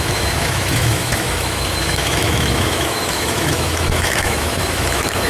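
Shark Rocket stick vacuum running over a hard floor, heard through a headphone microphone wrapped on its wand: a steady motor hum with scattered sharp clicks of cat litter granules being sucked up the tube. The loudest click comes a little past the middle.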